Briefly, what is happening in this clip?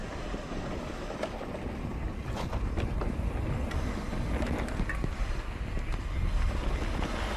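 Wind buffeting the microphone over the rolling noise of a bicycle on a trail, with scattered small clicks and rattles.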